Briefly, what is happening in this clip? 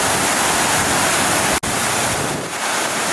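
Water gushing under high pressure from a sheared fire hydrant: a loud, steady rushing hiss that dips briefly a few times.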